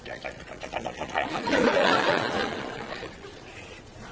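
Low mumbling into someone's ear, then a burst of audience laughter about one and a half seconds in that fades off.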